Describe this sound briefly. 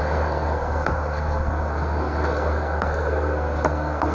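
Single-engine light aircraft's piston engine and propeller droning steadily as it climbs away after takeoff. A few sharp clicks cut through.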